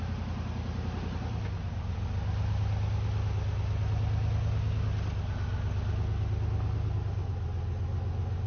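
Rock-crawler buggy's engine running steadily at low revs as it crawls up stepped rock ledges, getting a little louder about two and a half seconds in as the throttle comes on.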